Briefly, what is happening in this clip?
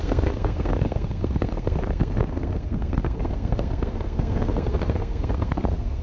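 Heavy wind buffeting on a bare GoPro microphone in an open-top Lotus Elise 111R at speed. The car's Toyota 1.8-litre four-cylinder engine, fitted with a Larini Stage 2 exhaust, is heard faintly beneath it, its note shifting in pitch.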